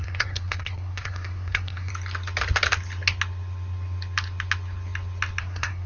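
Computer keyboard keys being typed in irregular short taps, with a quick run of strokes about two and a half seconds in. A steady low hum runs underneath.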